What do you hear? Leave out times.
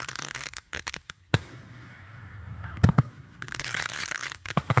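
A 21-shot consumer fireworks cake firing its shots one after another.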